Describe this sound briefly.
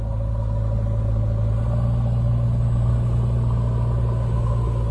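A vehicle engine runs steadily with a low hum.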